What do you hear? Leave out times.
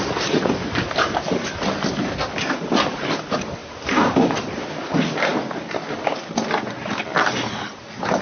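Footsteps and clothing rustle of several people walking through a narrow cave tunnel: irregular scuffs, shuffles and small knocks.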